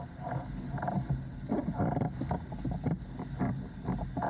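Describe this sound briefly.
Windsurf board and sail under way on open water: a steady rush of wind and water.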